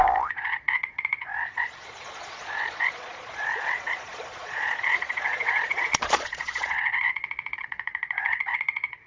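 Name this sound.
frog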